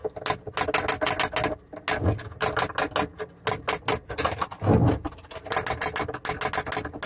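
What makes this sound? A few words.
staple gun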